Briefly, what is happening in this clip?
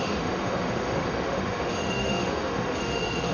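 Motherboard PC speaker sounding the POST memory-error beep code.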